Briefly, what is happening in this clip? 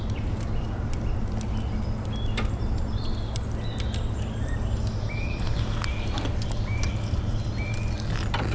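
Wet squelching, light splashing and small clicks as hands peel the skin off boiled beef tongues in a bowl of cold water, with small birds chirping and a steady low hum underneath.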